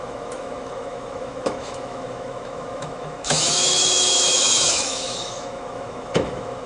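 A cordless power tool runs in a single burst of about a second and a half, a steady motor whine that then winds down as it spins a fastener out. A couple of short sharp knocks come before and after it.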